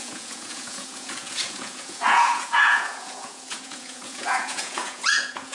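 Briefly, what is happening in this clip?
Miniature pinscher puppies scuffling and licking, with scattered small clicks throughout.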